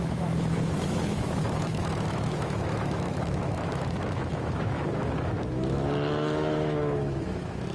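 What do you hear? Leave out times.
Steady engine hum and road noise from a moving vehicle in traffic, with wind buffeting the microphone.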